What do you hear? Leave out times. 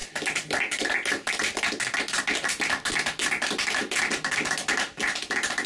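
Small audience applauding.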